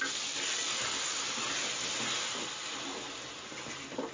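Onion, green chilli and herb masala frying in hot oil with tomato puree just poured in: a steady sizzling hiss that fades over the last second or so as it is stirred. A single sharp click sounds just after the start.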